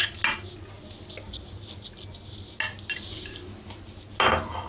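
Glass bowls clinking as boiled potato is tipped from one into the other, then a metal spoon knocking and scraping against the glass bowl as it moves the potato. The sound comes as a few sharp clinks, two near the start and two around three seconds in, with a longer scrape near the end.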